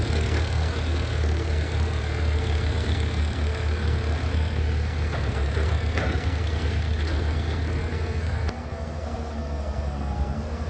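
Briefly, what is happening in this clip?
A tractor engine running steadily.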